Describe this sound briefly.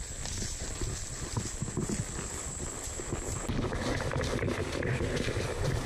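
A saddle mule walking under a rider through tall grass: a run of hoof falls and knocks over the steady brush of grass.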